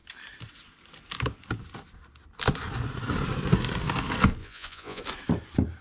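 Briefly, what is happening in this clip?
Cardboard shipping box being opened and unpacked by hand: irregular rustling and crinkling of cardboard and packing material, with many short knocks and clicks as contents are handled.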